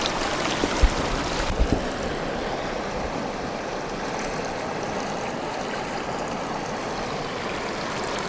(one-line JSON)
{"title": "sent at 13.07.2010 08:27", "date": "2006-04-16 13:15:00", "description": "Gurgle of Water at Seven Sisters Falls", "latitude": "50.11", "longitude": "-96.02", "altitude": "269", "timezone": "America/Winnipeg"}